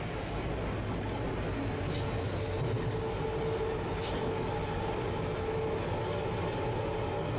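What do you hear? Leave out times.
Two blasts of an EMD WDG4D diesel-electric locomotive's horn, heard from inside the cab.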